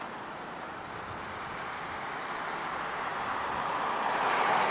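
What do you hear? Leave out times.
Street traffic noise.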